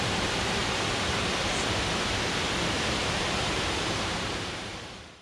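Steady rushing roar of High Falls, a broad waterfall cascading down granite into a rocky river pool, fading away over the last second.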